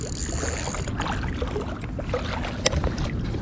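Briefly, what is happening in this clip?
Steady low rumble of wind on the microphone.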